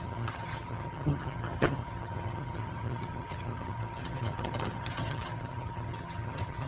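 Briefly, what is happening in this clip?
Cardstock paper petals being handled and pressed into place: light rustling and tapping.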